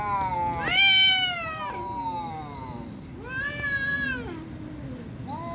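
Two cats in a standoff yowling at each other, the aggressive caterwauling that comes before a cat fight. A long, wavering yowl falls in pitch and is loudest about a second in, followed by two shorter yowls.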